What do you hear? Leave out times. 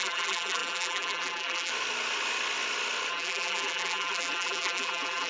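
Milling machine end mill cutting a copper bar.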